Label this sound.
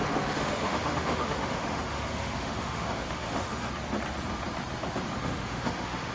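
heavy machinery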